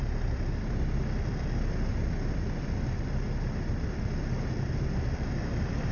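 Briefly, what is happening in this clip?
Light high-wing propeller plane's engine and propeller running steadily as it rolls across a grass airfield, heard from a camera mounted under the wing by the strut.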